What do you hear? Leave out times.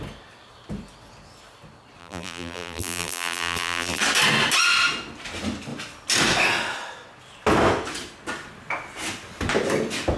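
Hands-on woodworking at a bench: wooden frame pieces knocking and clattering against the bench top.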